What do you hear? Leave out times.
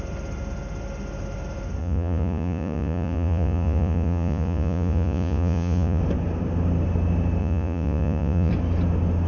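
Zeppelin NT airship's engines and propellers droning steadily, heard inside the gondola low on the approach to the hangar.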